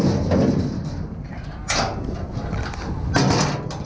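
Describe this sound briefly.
Cattle trailer being loaded.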